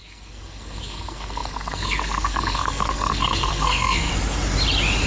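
A nature soundscape fades in from silence about half a second in. A frog-like croak repeats about four times a second and stops near the end, with short bird chirps above it.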